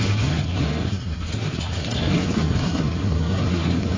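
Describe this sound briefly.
Bobcat T650 compact track loader's diesel engine running steadily under load, with a Blue Diamond severe-duty brush cutter working on the front.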